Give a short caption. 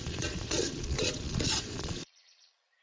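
Chillies, mint, tamarind and dal frying in an iron kadai, with a metal ladle scraping and stirring through them over a steady sizzle.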